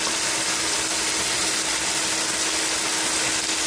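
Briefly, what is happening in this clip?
Chicken pieces frying in oil in a stainless steel pan: a steady sizzle throughout, with a few short clinks and knocks.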